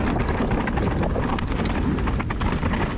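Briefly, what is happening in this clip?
Wind buffeting the microphone on a mountain bike speeding down a rocky dirt trail, with a steady rush of tyre noise and frequent short clicks and knocks from the bike rattling over stones and roots.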